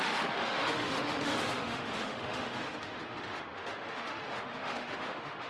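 Jet engine noise from a Swiss Air Force F/A-18 Hornet fighter making a low display pass. It is loudest in the first couple of seconds, then slowly fades with a ragged crackle.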